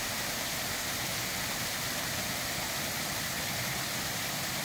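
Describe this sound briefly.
Water from a stone-wall waterfall fountain pouring over the ledges and splashing into its basin, a steady, even rush.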